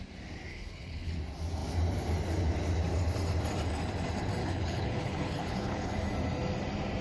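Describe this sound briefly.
A CAF-built articulated Stockholm tram running past close by, a steady low rumble of wheels on rails with a faint steady whine above it, mixed with road traffic.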